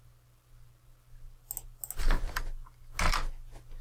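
A few computer mouse and keyboard clicks in a quiet room, the loudest a sharp click a little over three seconds in.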